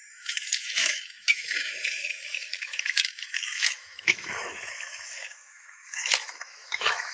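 Cooked clams and mussels being ladled onto an enamel plate: shells clattering and clinking against each other and the plate in a series of sharp knocks.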